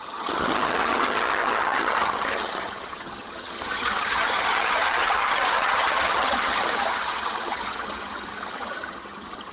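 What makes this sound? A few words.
water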